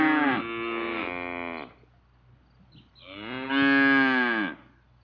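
Cow mooing: two long moos, the first already under way and ending about two seconds in, the second starting about three seconds in and lasting about a second and a half, each dropping in pitch at its end.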